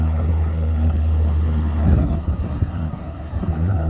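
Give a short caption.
Bobcat S630 skid-steer loader's diesel engine running steadily under load while the machine pushes and levels soil with its bucket.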